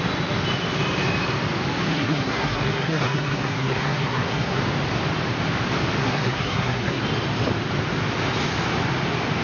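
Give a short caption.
Dense city street traffic: a steady drone of many motor scooter engines and a passing city bus.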